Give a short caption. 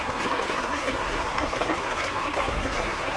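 Water trickling and splashing steadily into a fish pond, with small faint ticks of splashes.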